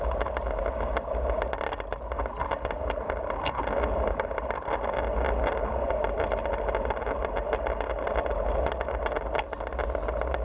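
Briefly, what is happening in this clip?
Oxelo 7 kick scooter's wheels rolling over stone paving slabs: a steady rolling hum and rumble with many small clicks as the wheels cross the joints between the slabs.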